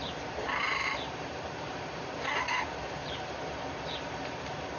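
Caged pet parrot squawking, two short harsh calls, one about a second in and one a little past halfway, with faint high chirps in between.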